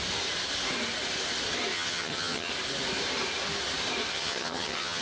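LNER Peppercorn A1 Pacific steam locomotive 60163 Tornado moving off with its train, a steady hiss of steam escaping around its cylinders, typical of open cylinder drain cocks as the engine gets under way.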